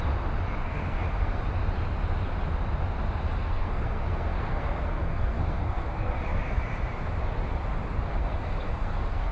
Xinsheng Park - Taipei EXPO Park - walking in the Park
in the Park, Environmental sounds, Birds singing, Traffic Sound, Aircraft flying through, Tourist, Clammy cloudy, Binaural recordings, Zoom H4n+ Soundman OKM II